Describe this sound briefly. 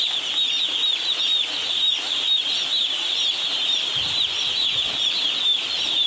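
Hundreds of day-old chicks peeping all at once: a dense, steady chorus of high chirps.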